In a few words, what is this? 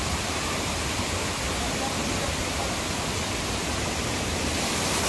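falling water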